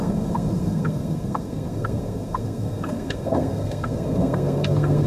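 Car cabin noise while driving: a steady low road-and-engine rumble with a light ticking about twice a second, and the engine's hum coming up about three and a half seconds in.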